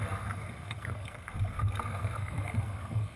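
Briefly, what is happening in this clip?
Rush of whitewater and surf around a Frenzy sit-on-top kayak riding breaking waves, with heavy wind rumble on the bow-mounted GoPro's microphone.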